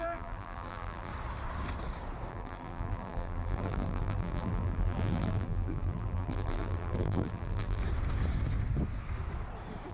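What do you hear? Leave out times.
Mountain bike ridden fast down a rough dirt trail, with rushing wind on the microphone, tyres on loose dirt, and frequent knocks and rattles from the bike over bumps and jump landings.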